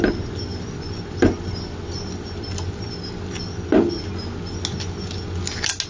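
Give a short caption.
Old black paint being scraped and chipped off the handles of a rusty pair of scissors with a metal blade.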